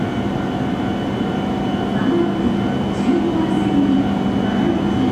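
Shinkansen station ambience: a steady electrical hum with several constant tones and faint, wavering voice-like sounds, with no train moving past.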